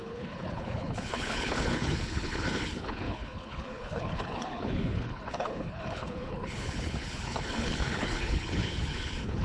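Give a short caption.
Santa Cruz Heckler electric mountain bike riding dirt singletrack: knobby tyres rolling and rattling over the trail, with the e-bike motor's thin whine wavering up and down in pitch.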